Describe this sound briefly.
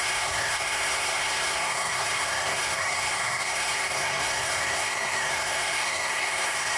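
Small handheld craft heat gun switched on and running steadily: a constant blowing rush with a high whine. It starts suddenly at the outset and does not change.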